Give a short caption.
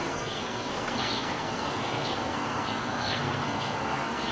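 Outdoor ambience: many short, high chirps from small birds, scattered irregularly over a steady background hiss.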